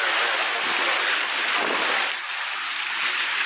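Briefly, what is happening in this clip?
Wind and water rushing past a moving passenger boat: a steady hiss of wash and spray, with wind buffeting the microphone.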